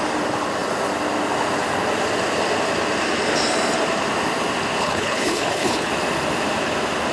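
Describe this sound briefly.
Ford F-550 bucket truck running with its PTO engaged, driving the hydraulics as the ETI aerial boom is lowered toward its stowed position: a steady mechanical drone, with brief high squeals a few times.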